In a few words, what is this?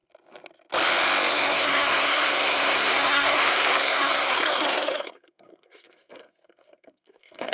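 pole saw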